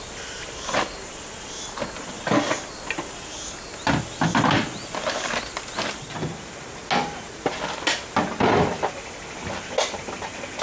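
Scattered, irregular knocks, clicks and clatters of things being handled and set down, the loudest about four and a half, seven and eight and a half seconds in.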